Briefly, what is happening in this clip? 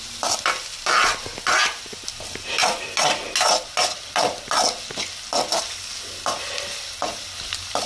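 Slotted metal spoon scraping and clinking against a metal kadai, stirring onions, green chillies and spices frying in oil, in quick irregular strokes over a faint sizzle.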